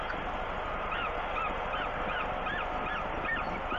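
Peregrine falcon calling: a run of short, arched notes that rise and fall, about two to three a second, starting about a second in, over a steady background hiss.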